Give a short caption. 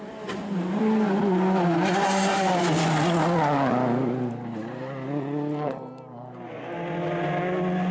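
A Ford Fiesta RS WRC rally car's turbocharged four-cylinder engine at full attack, revving up and falling back again and again through gear changes.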